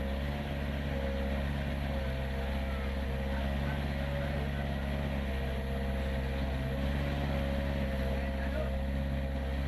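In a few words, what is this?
rally car engine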